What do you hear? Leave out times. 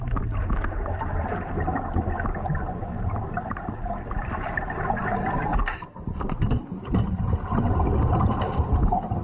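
Underwater bubbling and rumble from a diver's regulator breathing, heard through the camera housing.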